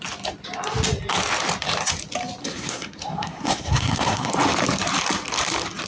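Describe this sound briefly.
Plastic fish-shipping bags and a foam insulation liner crinkling and rustling on and off as hands press and arrange them inside a cardboard carton.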